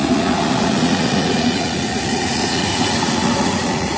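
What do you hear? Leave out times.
Frecciarossa high-speed electric train running past at close range, gathering speed: steady wheel-on-rail rumble with the electric traction whine rising slowly in pitch.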